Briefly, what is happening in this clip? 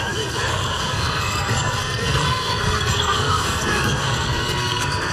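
Basketball being dribbled on a hardwood court, with the steady murmur of the arena crowd.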